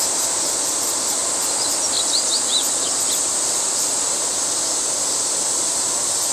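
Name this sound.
insects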